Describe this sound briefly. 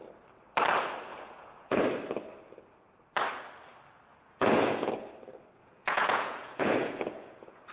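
Rocket Fireworks' Phoenix 39-shot fireworks cake firing.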